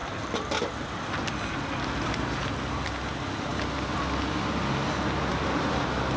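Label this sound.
wok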